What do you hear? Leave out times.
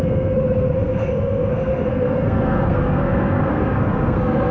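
Steady machinery drone from a moored river cruise ship's generators: a constant hum with a low rumble under it, unchanging in level.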